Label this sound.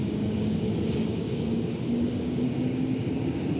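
electric train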